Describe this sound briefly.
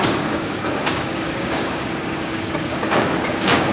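Poultry processing line with a belt weight-sorting machine running: a steady machine hum under irregular sharp clacks and knocks.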